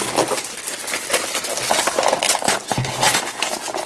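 A small cardboard blind box being pulled from its case and its flap opened by hand: an irregular run of rustling, scraping and light clicks of cardboard.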